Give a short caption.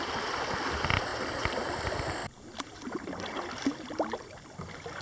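Kayak paddles dipping and splashing in a river.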